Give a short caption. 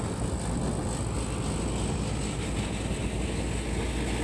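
Tractor-driven groundnut thresher running steadily while threshing groundnut. The Mahindra tractor's diesel engine and the thresher's spinning drum and blower make one continuous, loud mechanical noise.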